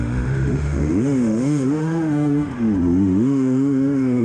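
Enduro motorcycle engine under way, its revs climbing after about a second and then rising and falling again and again as the throttle is worked on slippery mud, with a brief drop in revs about halfway through.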